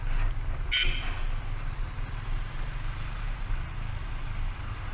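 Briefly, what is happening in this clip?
Steady low rumble of a vehicle on the road.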